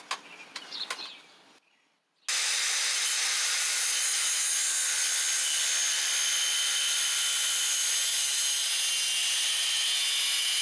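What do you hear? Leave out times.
Angle grinder with a cut-off wheel cutting through a bundle of metal shoe-rack tubes.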